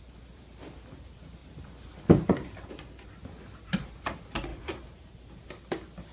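Two whippets, a puppy and an older dog, tugging a plush toy: scattered taps and knocks of paws and claws on a blanket and wooden floor. The loudest is a thump about two seconds in, followed by a run of quicker taps around three and a half to four and a half seconds in.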